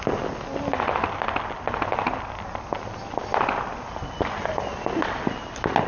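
Firecrackers popping: scattered sharp cracks at irregular intervals, with a quick cluster of louder ones about four and a half to five and a half seconds in.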